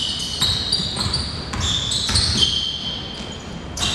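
Basketball game on a hardwood gym floor: the ball bouncing and sneakers squeaking in short high squeals as players move and stop. Sounds echo in a large gym.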